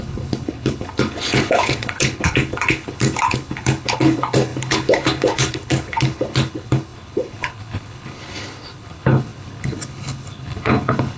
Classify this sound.
Sound effects > Human sounds and actions